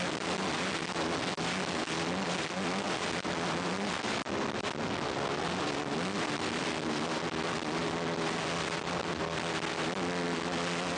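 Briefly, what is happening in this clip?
Kawasaki KX250F four-stroke single-cylinder dirt bike engine ridden hard, its revs rising and falling over and over as the rider works the throttle and gears. A constant rushing noise runs under the engine.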